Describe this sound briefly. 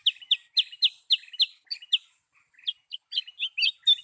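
Bulbuls, the kutilang emas and kutilang sutra, singing.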